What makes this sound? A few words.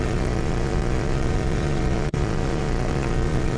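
mains hum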